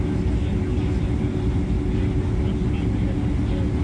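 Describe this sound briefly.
Boeing 767 cabin noise while taxiing: the steady rumble of its jet engines at low thrust, with a held hum, heard from inside the cabin.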